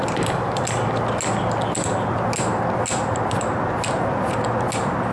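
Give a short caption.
Small plastic and aluminium parts of an Axial Wraith RC axle clicking and knocking as the axle is handled and worked on by hand.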